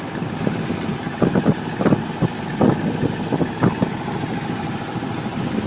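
Cape Dory 28 sailboat's small inboard diesel engine running steadily under way, with the rush of water and wind and irregular short knocks and buffets over it.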